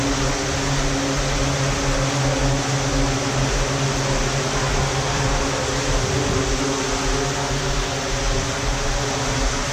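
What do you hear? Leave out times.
Multicopter's electric motors and propellers buzzing steadily in flight.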